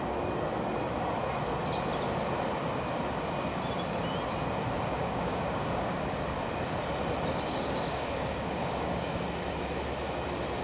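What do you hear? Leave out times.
An approaching train, its rumble growing steadily louder throughout.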